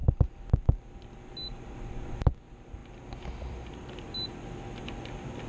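Smeg speed oven door shut with a sharp clunk, followed by a quick run of sharp clicks and another click a little later. The control panel gives a short high beep twice, about three seconds apart, as the cooking time is set.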